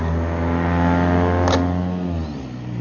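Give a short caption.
WPL C24 RC truck's upgraded electric motor and geared transfer case whining as it drives.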